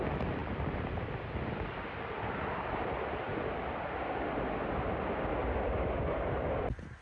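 Loud jet noise from an airliner landing close by, an even rushing roar that cuts off suddenly about six and a half seconds in, leaving a much quieter background.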